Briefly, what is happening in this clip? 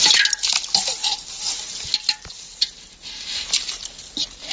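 Many small live fish wriggling and flapping in shallow water in a pot, giving a wet crackling patter of small splashes and clicks.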